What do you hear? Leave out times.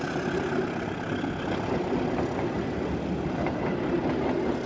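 Diesel-electric passenger train departing and passing.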